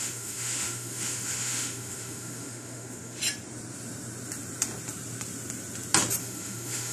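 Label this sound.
griddle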